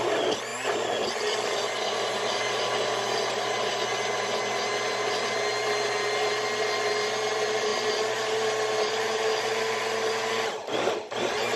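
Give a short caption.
Hamilton Beach personal blender's motor blending chunks of fruit and green tea into a smoothie. A short pulse.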